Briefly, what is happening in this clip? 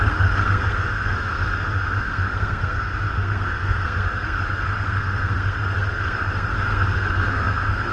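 Motorcycle cruising at a steady speed, heard from on the bike.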